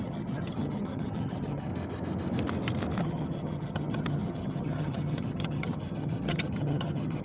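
Car on the move heard from inside the cabin: a steady low road and engine rumble. Two sharp knocks stand out, about three and about six and a half seconds in.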